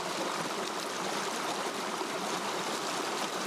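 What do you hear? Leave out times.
Mountain stream flowing over boulders in small cascades: a steady, even rush of water.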